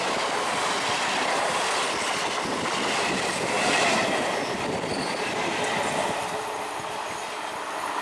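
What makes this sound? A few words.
train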